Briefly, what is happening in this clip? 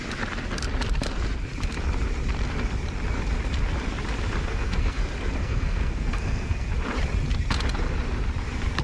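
Mountain bike descending dry dirt singletrack at speed: steady wind rumble on the microphone over the rolling noise of knobby tyres on dirt, with scattered sharp clicks and rattles from the bike over bumps.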